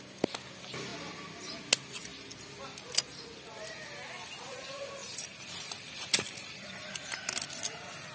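Small scissors snipping plant stems: about five sharp, short snips at irregular intervals a second or more apart, over faint background sounds.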